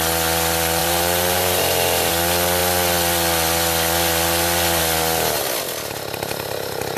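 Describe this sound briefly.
Stihl 090 two-stroke chainsaw running at high revs with its chain spinning, on a test run of a drip-feed bar oiler.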